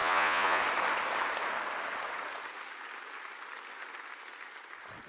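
Audience applauding at the end of a talk, loudest about half a second in and then fading away gradually.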